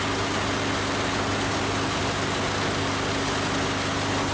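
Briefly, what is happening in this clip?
18 HP diesel engine driving a multi-blade plastic grinder, running steadily at a constant speed with a low, even hum.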